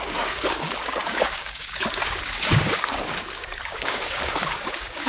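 Hands groping and sloshing through shallow muddy water, with irregular splashes and trickles.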